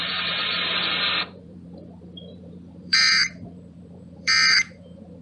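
Emergency Alert System end-of-message data bursts from a radio: short, harsh, identical screeches, two about a second and a half apart, with a third starting at the very end. Before them, radio hiss cuts off abruptly about a second in.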